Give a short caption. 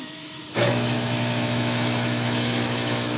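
Nescafé Barista coffee machine brewing, its pump running as coffee pours into a cup.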